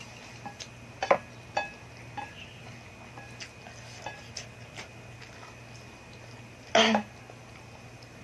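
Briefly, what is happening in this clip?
Chopsticks clicking and scraping against a plate of noodles as they are stirred.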